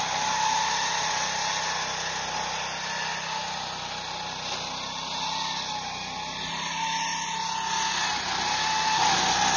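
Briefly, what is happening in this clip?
Small petrol engine of a walk-behind meadow mower running fast while its chain-flail rotor shreds grass and brambles. The engine note sags and recovers several times as it bogs under the load of the brush.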